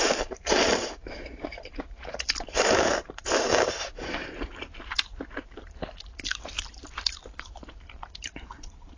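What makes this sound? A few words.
eating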